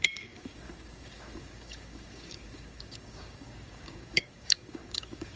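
Metal spoon clicking against a plate while cutting into a soft gelatin dessert: two sharp clicks at the start and two more about four seconds in, followed by a few lighter ticks.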